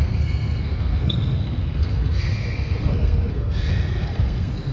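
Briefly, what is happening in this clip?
Many feet thudding on a hardwood sports-hall floor, with short high sneaker squeaks several times. The hall's echo is on the sound.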